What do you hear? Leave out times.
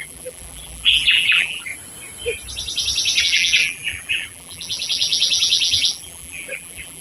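Birds calling.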